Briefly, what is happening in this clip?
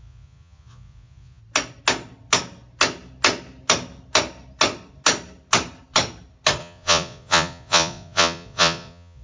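Scattered bird chirps.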